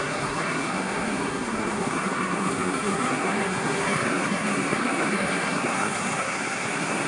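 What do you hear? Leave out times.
Ford 7840 Powerstar tractor's diesel engine idling steadily.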